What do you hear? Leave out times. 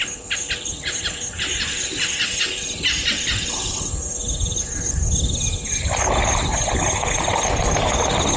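Insects trilling steadily in a high pulsing chorus.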